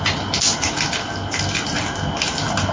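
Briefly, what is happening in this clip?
Stock cube wrapper crinkling and crackling as it is peeled open by hand, in a run of sharp, irregular crackles.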